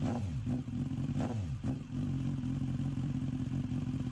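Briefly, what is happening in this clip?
BMW S 1000 R inline-four with an SC Project S1 slip-on exhaust, idling steadily with a few short throttle blips.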